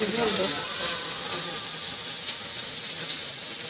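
Mutton cooking in a kadai over a wood fire, giving a faint steady sizzle with a couple of light clicks. A voice is heard briefly near the start.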